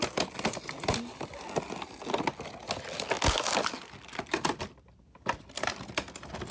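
Stiff clear plastic blister packaging of a toy set being handled and pulled open, crinkling and crackling with many sharp clicks and snaps. The loudest snap comes about three seconds in, with a brief pause shortly after.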